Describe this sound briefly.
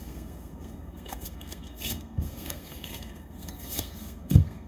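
Pokémon trading cards being handled and slid over a playmat: quiet card rustles with a few light taps.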